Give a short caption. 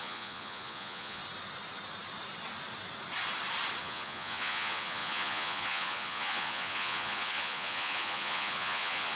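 Bottling-line noise: glass infusion bottles clinking and knocking together as they crowd along a slat-chain conveyor, over a steady machine hum with a high whine.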